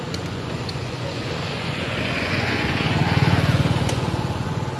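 A motor vehicle's engine passing by: a steady low hum that swells to its loudest about three and a half seconds in, then fades.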